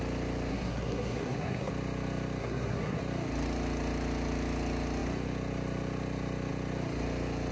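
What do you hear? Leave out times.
Small engine running steadily to drive a forestry trailer's hydraulic log-loading crane. Its note shifts and recovers again and again as the crane is worked, swinging the grapple and lifting a log.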